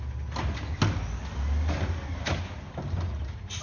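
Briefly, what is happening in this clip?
Natural-gas engine of an Autocar WX garbage truck revving up and down again and again to drive the hydraulics of its Amrep automated side-loader arm, over a low rumble, getting louder as the truck comes close. Short air-brake hisses and clanks come in between.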